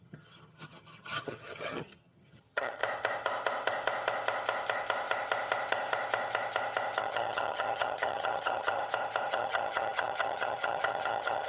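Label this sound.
kitchen utensils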